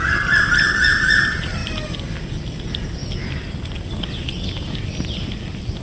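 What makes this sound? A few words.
cat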